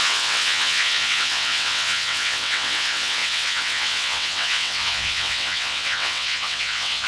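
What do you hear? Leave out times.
Whole snakehead fish deep-frying in hot oil.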